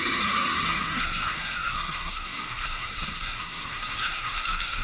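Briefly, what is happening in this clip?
KTM off-road motorcycle engine running as the bike is ridden over rough, muddy ground, rising and falling with the throttle.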